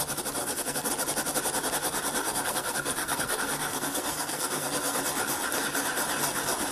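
Brass-bristle brush scrubbed quickly back and forth over a die-cast metal toy car base, a steady run of many short scratchy strokes a second, scouring off oxidation and sludge loosened by an acid soak.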